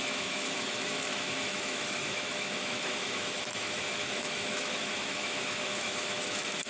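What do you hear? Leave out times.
Campfire in a steel fire pit crackling, with sharp pops in clusters, over a steady rushing-water hiss.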